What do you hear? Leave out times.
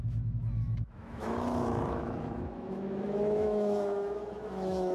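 Performance car engines accelerating out of the pit lane onto the track, the pitch climbing and dropping through gear changes as the cars pull away.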